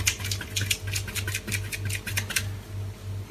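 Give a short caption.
A 2-inch blending brush scratching and stamping acrylic paint onto a canvas board.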